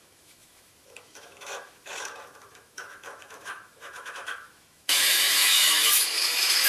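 Steel block scraping and knocking against the jaws of a bench vise as it is handled, then an angle grinder with a cutting disc starts cutting into the steel with a sudden, loud, steady grinding about five seconds in.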